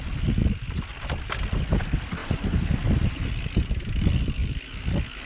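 Wind buffeting the microphone of a camera on a mountain bike descending a rough dirt singletrack, with the irregular rattle and knocks of the bike and its tyres over the bumps.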